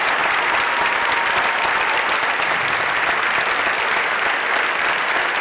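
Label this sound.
audience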